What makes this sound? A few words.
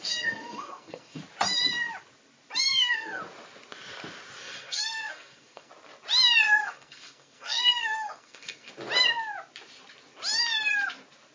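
kitten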